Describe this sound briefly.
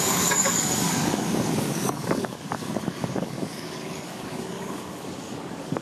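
River ferry's engine running steadily under way, with wind buffeting the microphone.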